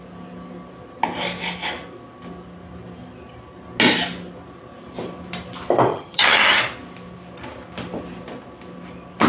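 Kitchen knife cutting half cake dough on the counter: a few sharp knocks of the blade striking the counter through the dough, and a louder metallic scrape and clatter of the knife against the steel sink about two thirds of the way in.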